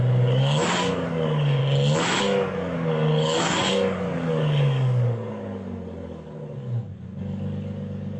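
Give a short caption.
BMW E36's M52 inline-six running through its newly fitted muffler and exhaust valve, idling and revved in blips.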